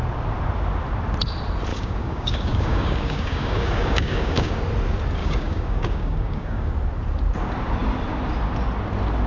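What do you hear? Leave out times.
BMX bike ridden on concrete, with sharp clicks and knocks from the tyres and frame meeting the ground, over a steady low rumble.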